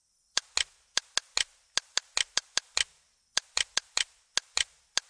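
Computer mouse buttons clicking: a run of sharp clicks, many in quick pairs about a fifth of a second apart, the double-clicks of opening folder after folder in a file dialog.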